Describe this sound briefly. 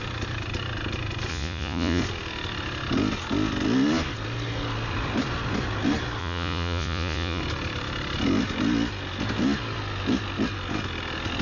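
Two-stroke KTM XC dirt bike on a trail ride, its engine revving up and down constantly as the throttle is opened and rolled off, with frequent sharp knocks and clatter.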